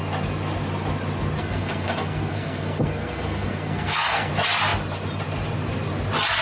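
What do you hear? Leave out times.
Water spraying from a hose and splashing over a window air conditioner's coil, fan motor and base tray, with a steady low hum underneath.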